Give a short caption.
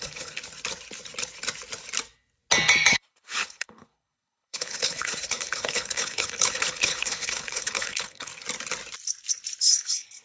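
Cooking in a pan: a steady crackle of many small clicks.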